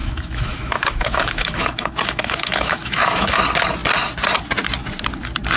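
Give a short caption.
Clicks, knocks and scrapes of an angle grinder's attachment being changed by gloved hands, with a wire cup brush threaded onto the spindle.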